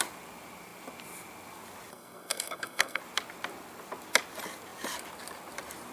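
Wooden knocks, clicks and taps from the shave pony's hinged jaw and the clamped stick as it is handled and shifted. One sharp knock at the very start, then a run of quick, irregular clicks in the middle.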